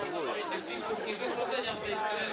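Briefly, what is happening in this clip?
Several people talking at once close by: overlapping chatter of voices, no single speaker clear.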